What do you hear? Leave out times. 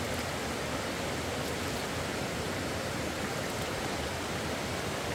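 A river rushing steadily.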